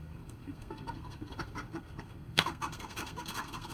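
Plastic scratcher tool scraping the latex coating off a scratch-off lottery ticket in quick, short, faint strokes, with one sharper scrape about two and a half seconds in.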